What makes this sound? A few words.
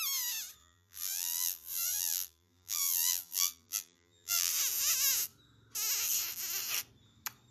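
puppy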